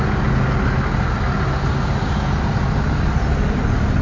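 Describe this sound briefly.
Road traffic on a busy street: motor vehicles running past.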